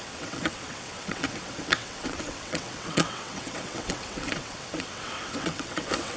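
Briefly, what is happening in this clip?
Lock picking: a hook pick working the pins of a brass pin-tumbler lock under a tension tool, heard as faint, irregular small clicks and scrapes. The lock is held in a false set with counter-rotation, the feedback of spool pins.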